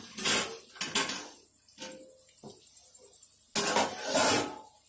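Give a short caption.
Steel kitchenware clattering: a steel plate used as a lid is lifted off a kadai and handled, giving several loud metallic clatters.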